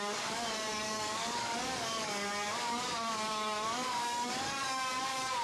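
Modified competition chainsaw running loud at high revs, its engine pitch rising and falling as it cuts through a squared timber.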